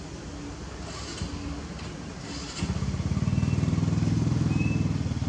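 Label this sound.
engine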